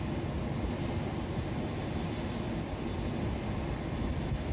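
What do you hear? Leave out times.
Steady jet-engine noise from aircraft around an airport apron.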